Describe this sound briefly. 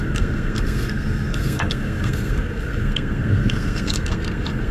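Scattered small metallic clicks and taps as the keyless chuck of a Makita DDF485 cordless drill is turned by hand with a screwdriver clamped in it, checking the new chuck for wobble.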